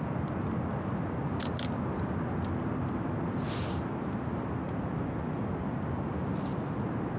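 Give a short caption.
Steady outdoor city ambience with a low rumble of distant traffic.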